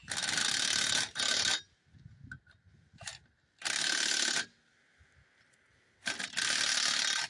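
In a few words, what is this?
impact wrench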